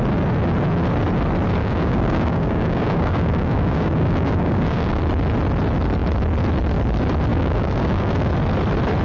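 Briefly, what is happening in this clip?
Wind rushing and buffeting over the microphone of a motorcycle moving at road speed on a wet highway, with a steady low rumble underneath.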